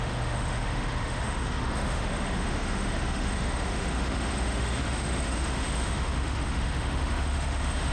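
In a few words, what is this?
truck engine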